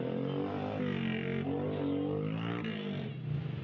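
A motor vehicle engine running close by, its pitch rising and falling as it revs, over busy street noise; it fades out a little over three seconds in.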